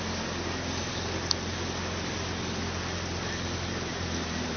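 Boat's outboard motor running steadily, a low even hum with wind and water noise over it.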